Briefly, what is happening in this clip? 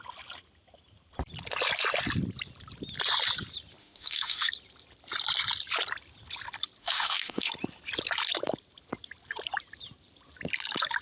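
Hands sloshing and squelching through shallow, muddy pond water in irregular bursts, feeling in the mud for snails.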